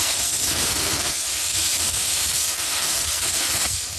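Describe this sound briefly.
Handheld plasma cutter torch cutting through metal.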